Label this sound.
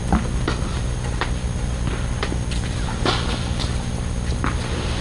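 tennis racket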